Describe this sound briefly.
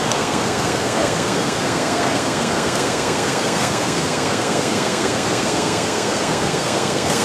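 Steady rushing of fast-flowing river water, an even wash of noise with no breaks.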